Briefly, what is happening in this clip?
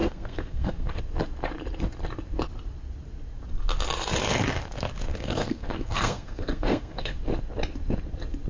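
Close-miked chewing of a batter-coated corn dog: irregular crunches and moist mouth clicks.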